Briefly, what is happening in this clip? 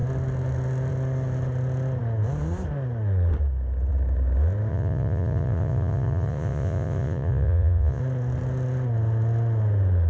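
Onboard sound of an HPI Baja 5B 1/5-scale RC buggy's small two-stroke gas engine, revving up and easing off again and again as it drives.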